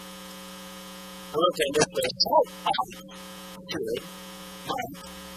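Steady electrical mains hum made of several level tones, with a man's quiet speech in short phrases from about two seconds in and again near four and five seconds.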